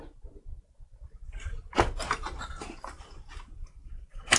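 Trading cards and packs handled on a table: small clicks and rustles, with a sharp knock about two seconds in and a louder one near the end.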